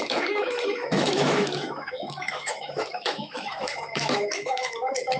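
Close-up eating sounds: irregular clicks of forks against plates, with wet chewing and slurping of chowmein noodles, the longest slurp about one and a half seconds in. A faint steady hum runs underneath.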